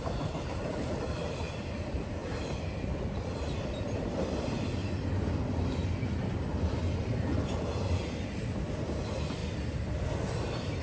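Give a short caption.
Intermodal freight train's double-stack container well cars and trailer flatcars rolling past at close range: a steady, continuous noise of steel wheels on the rails.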